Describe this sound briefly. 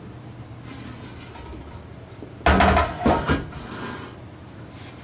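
Heavy steel weldment handled on a steel welding table.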